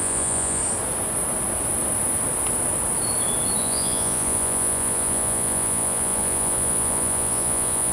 馬璘窟, Puli, Taiwan - Birds
Birds
Zoon H2n (XY+MZ) (2015/09/08 005), CHEN, SHENG-WEN, 陳聖文